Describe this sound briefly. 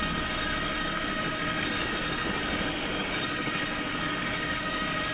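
Helicopter running steadily as it comes in low to land: a constant high whine with several held tones over a low rumble.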